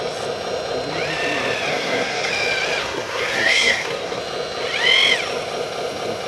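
Remote-controlled model wheel loader working its bucket: a steady motor hum with an electric whine that holds for a couple of seconds, then rises and falls twice in short swells.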